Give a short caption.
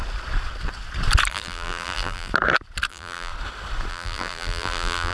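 Splashing and sloshing as a dog wades and scrambles through shallow water among mangrove roots, heard from a camera harnessed to its back, with a low rumble of wind and movement on the microphone. Several sharp splashes or knocks stand out.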